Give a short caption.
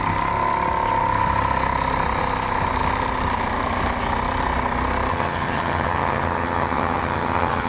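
Homemade scroll saw driven by a 775 DC motor, running steadily as its reciprocating blade cuts a curved line through a thin PVC sheet. A steady mechanical hum with a high tone that starts suddenly and holds even throughout.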